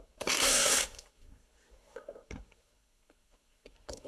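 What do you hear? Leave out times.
Cordless power driver spinning out three T25 Torx screws from a Webasto Thermo-top V diesel heater's body.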